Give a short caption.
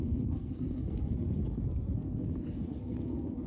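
Steady low rumble of wind buffeting the microphone over flowing shallow river water.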